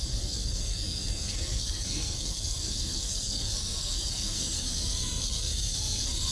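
Steady high-pitched chorus of insects chirring, with a fine rapid pulsing, over a low background rumble.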